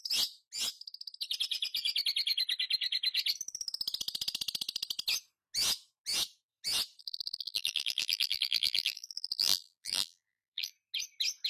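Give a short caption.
Long-tailed shrike singing in long, rapid chattering phrases that waver up and down in pitch.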